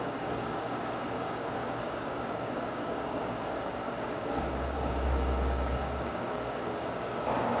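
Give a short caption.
Milling machine running an indexable end mill that cuts into the face of a chrome-plated 1045 steel pad, with a steady hiss of mist coolant over the spindle and cutting noise.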